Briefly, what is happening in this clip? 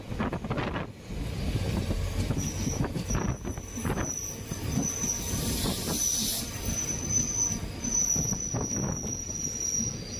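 Passenger train running, heard from an open coach doorway.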